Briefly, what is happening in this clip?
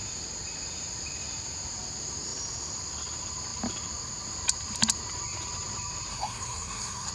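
Insects in forest droning steadily in two high-pitched bands.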